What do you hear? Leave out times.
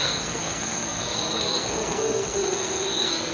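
Night insects in tropical trees.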